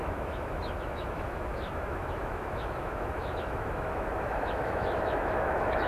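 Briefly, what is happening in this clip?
Boeing 747-8F's four GEnx turbofan engines on final approach.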